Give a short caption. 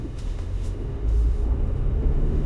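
Inside the cabin of a 2023 Honda Pilot pulling away.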